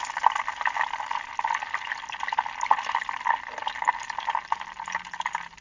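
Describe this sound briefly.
Shrimp deep-frying in a Twinbird compact fryer.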